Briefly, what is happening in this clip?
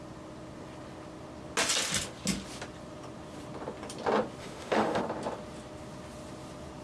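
A few short bursts of rustling and knocking handling noise as a small camera on a tabletop tripod is gripped and moved, over a steady faint hum.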